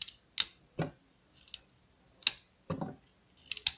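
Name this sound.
food dropping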